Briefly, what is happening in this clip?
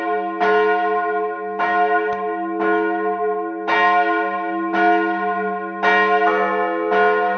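Two swinging bronze church bells, tuned f' and as', ringing together in full peal, recorded close up in the bell tower.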